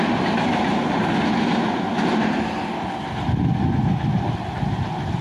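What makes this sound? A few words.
train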